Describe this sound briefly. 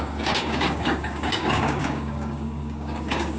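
Caterpillar 320C hydraulic excavator's diesel engine running at a steady drone.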